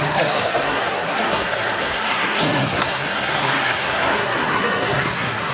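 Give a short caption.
Steady noise of an ice hockey game in an arena rink, with several sharp clacks of sticks and puck.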